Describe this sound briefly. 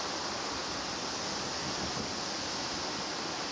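Sea waves washing in and breaking.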